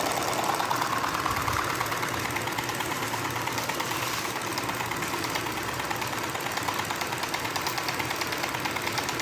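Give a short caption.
Small brushed DC motor turning a bent-wire crankshaft that drives two syringe plungers back and forth, running with a steady fast rattle and whir.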